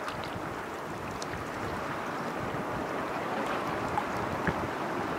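Sea water washing at the shore: a steady rush of small waves that swells a little midway, with a few faint splashes and drips.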